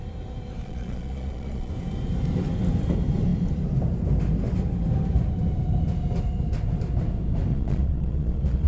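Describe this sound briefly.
New York City subway train on the N line coming into an elevated station and running alongside the platform.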